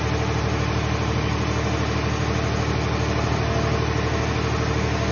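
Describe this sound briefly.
Gasoline engine of a mobile car-scrap baler running steadily, driving its hydraulics as the grab arm loads a car body.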